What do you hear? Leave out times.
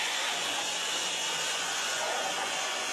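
Lamborghini Aventador LP700-4's 6.5-litre V12 running hard on a chassis dynamometer, a loud steady rushing mix of engine, spinning rollers and cooling fans.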